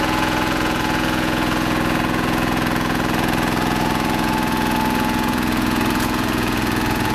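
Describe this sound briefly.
Single-cylinder diesel engine of a two-wheeled hand tractor running steadily while it pulls a plough or tiller through a wet rice paddy.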